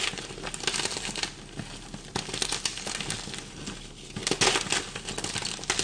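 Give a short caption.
Dyed chalk blocks crunching as they are bitten and chewed close to the microphone: a dense, irregular run of crackles and snaps with a few sharper cracks. The dyeing has made this chalk crunchy and dusty.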